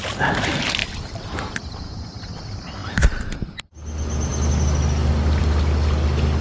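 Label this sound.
engine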